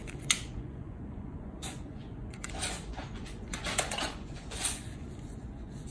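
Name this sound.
wire handling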